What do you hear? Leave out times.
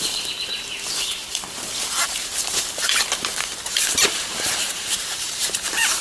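Dry rolled birch bark being handled and stacked: scattered rustling and crackling.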